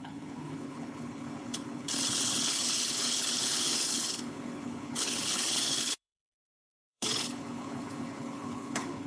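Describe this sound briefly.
Jet 1840 wood lathe spinning up with a low hum.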